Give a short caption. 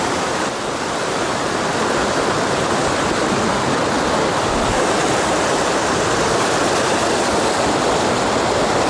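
Rapids of a mountain stream: whitewater rushing over boulders in a steady roar.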